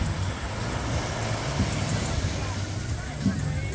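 Surf washing in on a sandy beach at the water's edge, with distant voices of people in the water and a low steady hum underneath.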